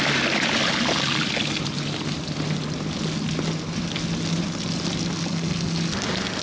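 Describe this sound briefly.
Bicycle tyres rolling through a muddy puddle.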